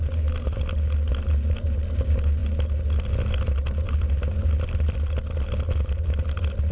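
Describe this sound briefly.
Wind rumbling on the microphone of a handlebar-mounted action camera on a mountain bike riding over a dirt and sandy track, with steady tyre noise and frequent small rattles and clatters from the bike and mount.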